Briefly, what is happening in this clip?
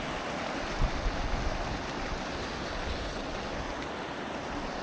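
Steady rush of flowing creek water.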